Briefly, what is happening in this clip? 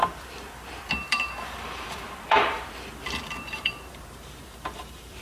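Ice cubes clinking against each other and a ceramic bowl as a hand picks them out, in scattered clicks.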